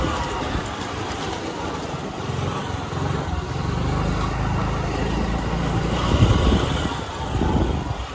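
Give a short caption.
Small motorbike's engine running while it is ridden along a lane.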